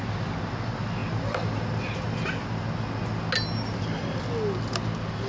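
A few light metal clicks from a screwdriver working the chain-tensioning screw on a Stihl MS 290 chainsaw's bar as the chain is tightened. The sharpest click, with a brief ring, comes about two-thirds of the way through.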